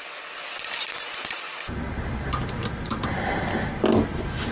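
Small metal parts of a vintage Craftsman Flying V ratchet clicking against each other as they are handled and fitted together: a quick cluster of sharp clicks about a second in, a few light ticks, then one louder click near the end.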